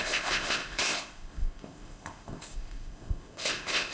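Rapid bursts of airsoft gunfire, about ten sharp clicks a second: one burst lasting about a second at the start, another near the end, with a few single snaps between.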